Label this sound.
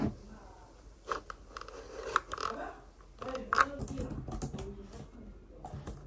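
clicks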